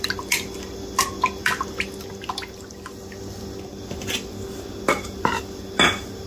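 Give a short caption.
Silicone-coated whisk beating eggs and melted butter in a wooden bowl.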